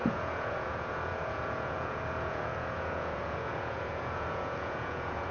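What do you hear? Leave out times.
A steady engine-like drone with a hum of several held pitches.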